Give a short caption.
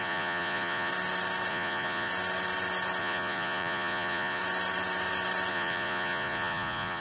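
Electric motor of a cordless 21-volt grass cutter spinning its blade with no load at about 11,000 RPM, fed about 20.6 volts.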